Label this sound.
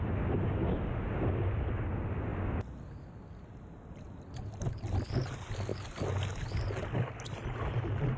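ocean water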